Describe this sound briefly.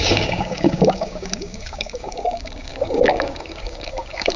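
Underwater sound picked up by a camera in its waterproof housing: a steady muffled water hiss, broken by scattered sharp clicks and knocks.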